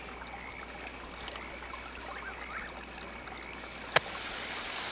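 Crickets chirping at night, about four chirps a second, over a faint hiss. About four seconds in there is a sharp pop, and a firework's fizzing hiss then builds, strong near the end as it sprays sparks.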